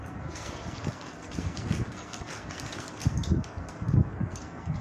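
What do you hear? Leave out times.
Plastic snack packets crinkling and rustling as hands dig into them, in short irregular crackles, with dull irregular bumps underneath.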